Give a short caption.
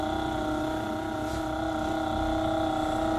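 Percussive massage gun running with a steady motor hum as it is pressed against a cat's body.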